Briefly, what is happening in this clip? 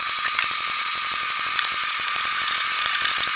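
A spoon stirring flour-and-water batter in a bowl, making many light scrapes and clicks against the bowl over a steady high hiss.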